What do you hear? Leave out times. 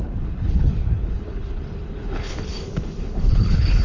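Wind rumbling on the microphone on an open fishing boat, with water lapping at the hull.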